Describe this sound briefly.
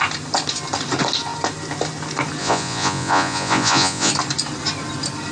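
Hurried footsteps clattering on a concrete driveway: a quick, irregular run of sharp clicks over a faint steady hum, heard through a television speaker.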